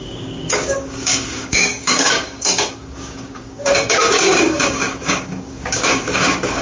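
Pressure cooker lid clinking and scraping against the metal cooker as it is picked up and fitted on. The sharp metal clinks come in scattered strokes and are loudest and densest about halfway through.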